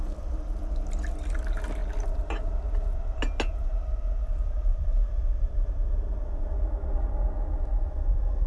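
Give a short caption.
A low, steady drone of a horror-film soundtrack.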